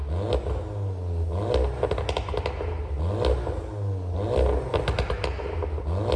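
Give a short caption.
VW Golf 7R's 2.0 TSI turbocharged four-cylinder blipped repeatedly from idle through an EVOX ValveTronic valved exhaust.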